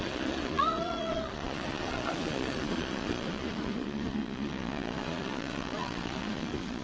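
Diesel multiple unit train passing close by: a steady, loud rumble of its diesel engines and wheels on the rails.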